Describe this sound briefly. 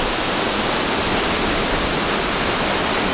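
Steady, even rush of a large waterfall, Burney Falls, with no separate footsteps or voices standing out.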